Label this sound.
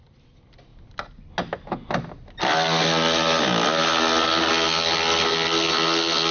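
power drill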